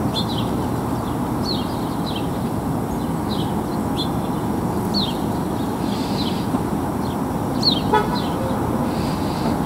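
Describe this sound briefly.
Steady low outdoor background noise with a bird calling over it.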